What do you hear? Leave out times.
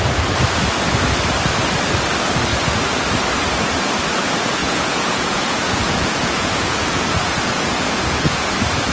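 Steady rush of water cascading over a low weir into the pool below, an even hiss with no pauses.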